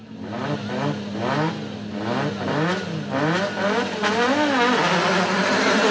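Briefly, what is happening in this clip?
Audi Quattro S1 Group B rally car's turbocharged five-cylinder engine idling.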